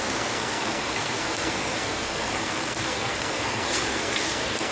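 A tempering of mustard seeds, hing and turmeric in hot coconut oil sizzling steadily in a pot, with a few faint ticks as the mustard seeds begin to crackle.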